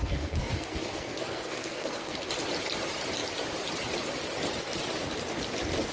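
Steady rain falling on trees and foliage: an even hiss with scattered drop ticks. A low rumble of wind on the microphone dies away in the first half second.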